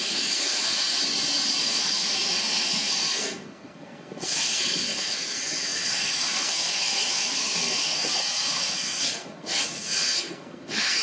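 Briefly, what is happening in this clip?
Loud hiss from a fishing boat's deck winch machinery, switched on and off.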